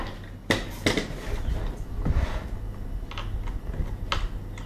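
Irregular clicks and knocks of a plastic robot vacuum being handled, lifted from its cardboard box and turned over, with fingers working at its side brush, over a low steady hum.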